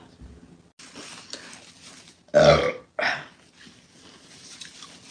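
A woman burping: a loud belch about two and a half seconds in, followed straight away by a shorter one.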